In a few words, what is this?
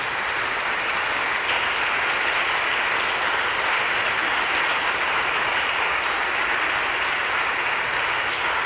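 audience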